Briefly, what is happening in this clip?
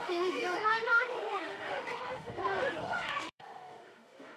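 Several children's voices playing and chattering at once.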